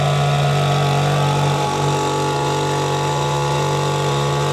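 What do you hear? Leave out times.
Oleo-Mac petrol hedge trimmer's small two-stroke engine running at a steady, unchanging pitch while its reciprocating blades trim a hedge.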